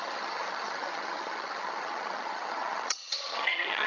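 A single sharp shot from an Umarex Notos .22 PCP air pistol about three seconds in, after a steady background hiss that cuts off with the shot.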